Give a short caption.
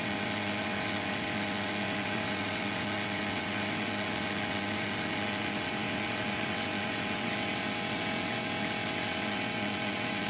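Porter-Cable 6-gallon 150 psi pancake air compressor running steadily, its pump building tank pressure back up toward cut-out.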